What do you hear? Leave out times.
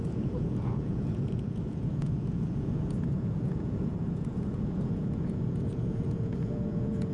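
Steady cabin noise inside an Airbus A330 airliner during descent: the even rumble of the jet engines and the airflow, with a faint steady tone above it.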